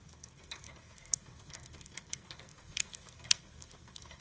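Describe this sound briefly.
Wood logs burning in a fireplace, crackling with scattered sharp pops.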